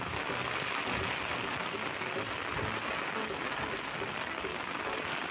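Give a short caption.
Heavy rain falling steadily, an even, unbroken hiss.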